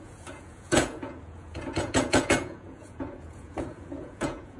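Wooden spoon stirring cooked rice in a metal pot, knocking against the pot's sides and rim several times at uneven intervals, with soft rustling of the rice between knocks.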